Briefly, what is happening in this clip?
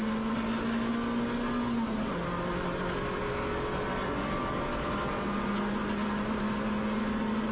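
Rally car engine heard from inside the cockpit, pulling hard at high revs on a tarmac stage.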